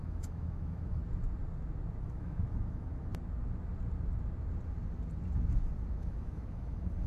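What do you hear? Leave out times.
Steady low rumble of a car's tyre and engine noise heard from inside the cabin while driving, with a couple of faint clicks.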